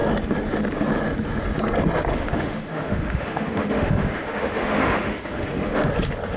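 Mountain bike being ridden along a dirt trail: a steady rumble of tyres and wind buffeting the microphone, with frequent knocks and rattles from the bike over bumps, the sharpest about two seconds in.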